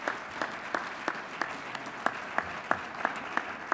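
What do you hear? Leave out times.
Audience applauding.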